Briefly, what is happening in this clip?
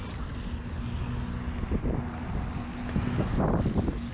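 Wind rumbling on the microphone.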